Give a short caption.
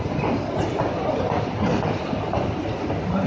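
Busy city street ambience beside a railway station: a steady low rumble of traffic and trains, scattered with many short irregular clicks and knocks from a large crowd moving on foot.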